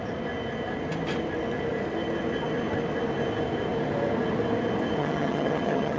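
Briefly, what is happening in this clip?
Passenger train's coaches rolling past on the track: a continuous rumble of wheels on rail with a faint steady whine, growing louder throughout.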